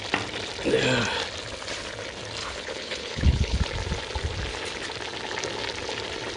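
A pot of chicken with lemongrass and chilies cooking hot over a burner, giving a steady sizzling hiss. A few low rumbling bumps come about three and a half seconds in.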